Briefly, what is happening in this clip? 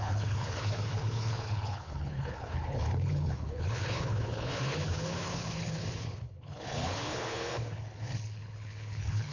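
V8 engines of demolition derby cars revving hard, their pitch rising and falling as the cars accelerate and ram each other.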